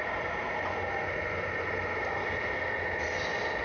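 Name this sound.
RC truck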